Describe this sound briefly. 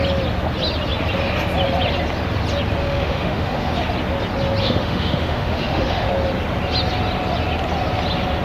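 Small birds chirping and twittering, with a short low note repeated over and over.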